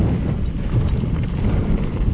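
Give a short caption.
Mountain bike descending a rough dirt trail at speed: steady wind buffeting on the action-camera microphone, tyres rolling over dirt and rocks, and many short knocks and rattles as the bike hits bumps.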